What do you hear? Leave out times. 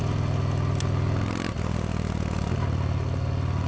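Yamaha MT-01's big air-cooled V-twin running under way, with bursts of wind noise on the microphone.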